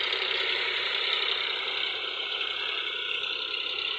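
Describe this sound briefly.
A tractor working a flooded paddy field: the engine runs steadily under a dense mechanical clatter from the tillage gear churning the wet soil.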